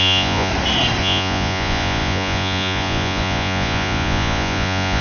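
Busy city road traffic: a steady mix of engines and tyres, with several short high-pitched vehicle horn beeps at the start and about a second in.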